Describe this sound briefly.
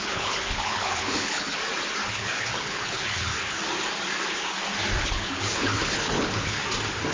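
Footsteps splashing through shallow water on the floor of an old mine tunnel, over a steady sound of running water.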